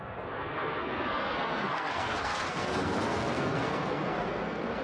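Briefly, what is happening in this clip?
Blue Angels F/A-18 Super Hornet jets flying low overhead in formation.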